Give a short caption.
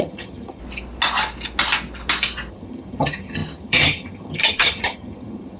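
Cutlery clinking against plates and a bowl at the dinner table: a scattered string of short, sharp clicks, a few close together at times, with quiet gaps between.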